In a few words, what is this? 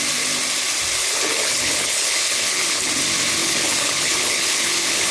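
frying meat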